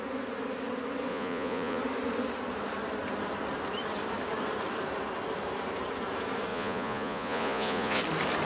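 A swarm of Africanized honeybees buzzing in a steady drone, growing a little louder near the end.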